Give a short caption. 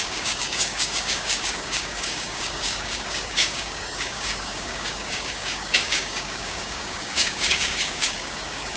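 A paintbrush working on watercolour paper: faint, irregular scratchy ticks, some in quick runs of strokes.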